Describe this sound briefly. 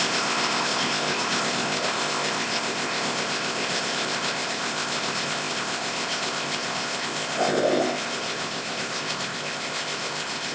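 1928 Rolls-Royce Phantom I's straight-six engine idling steadily on its first test run after 15 years standing.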